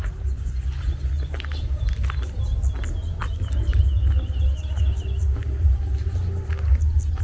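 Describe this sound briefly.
Small birds chirping in two long runs of quick, repeated high notes, over a steady low rumble.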